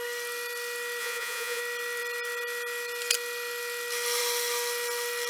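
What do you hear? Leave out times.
Sherline mini lathe running with a steady motor whine.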